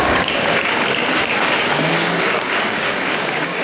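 Audience applauding, faint and slowly fading away.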